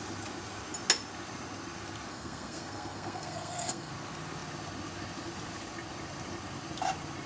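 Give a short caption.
Kitchen cooking sounds: a pot bubbling steadily on the stove, with about ten scattered clinks and knocks of a metal utensil against the pot.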